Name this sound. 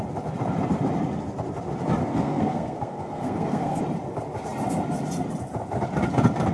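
train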